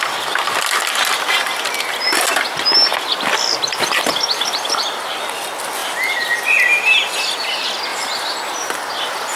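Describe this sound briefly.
Outdoor garden ambience with small birds chirping now and then.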